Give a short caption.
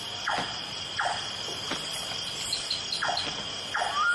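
Forest night ambience: a steady, fairly quiet trilling chorus of crickets.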